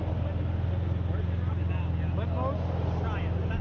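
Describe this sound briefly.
Supercar engine idling steadily at the roadside, a continuous low, even note, with faint voices in the background.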